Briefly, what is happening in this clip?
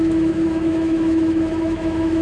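Steady, loud machine hum with one constant pitch, typical of an electric motor running at fixed speed, with a faint hiss under it.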